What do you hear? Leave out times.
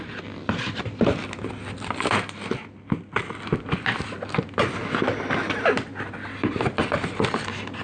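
Plastic and cardboard packaging being handled, crinkling and crackling irregularly.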